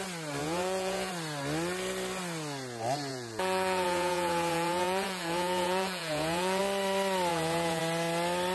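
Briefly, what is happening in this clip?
Two-stroke chainsaw cutting into a log, its engine pitch dipping and rising again and again as the chain bites and frees in the wood.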